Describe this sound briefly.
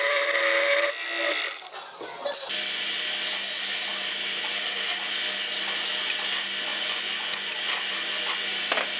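Machine-shop cutting noise.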